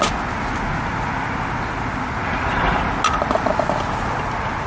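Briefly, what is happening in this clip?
Cooking utensils knocking during food preparation: three sharp knocks.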